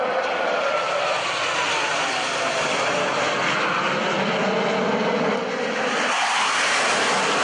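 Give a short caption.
Jet engine noise from a Blue Angels F/A-18 Hornet flying past.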